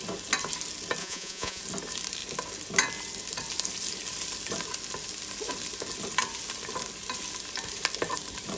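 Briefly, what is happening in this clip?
Chopped garlic sizzling in oil in a stainless steel pot, with a cooking spoon scraping and clicking against the pot as it is stirred. There are frequent small knocks.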